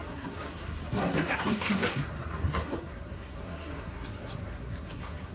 Saltdean, East Sussex, UK - Beneath the wave breaker rocks
This recording was made through a gap in the rocks, where the hollow spaces in between the rocks colour the sound.
(zoom H4n internal mics)
Brighton, The City of Brighton and Hove, UK, 8 April 2015